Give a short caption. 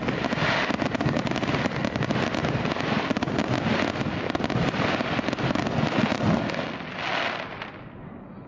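Aerial fireworks bursting in a dense barrage.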